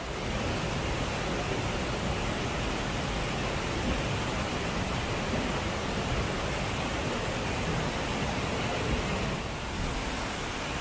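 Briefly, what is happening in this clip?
Steady rush of flowing and falling water. A forest stream runs over rocks.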